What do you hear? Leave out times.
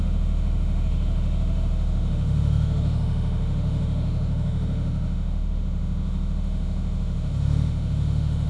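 John Deere four-wheel-drive tractor's diesel engine running steadily under load, pulling an implement through deep mud.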